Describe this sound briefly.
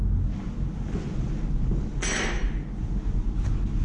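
Footsteps moving across a debris-strewn floor over a steady low rumble of camera handling.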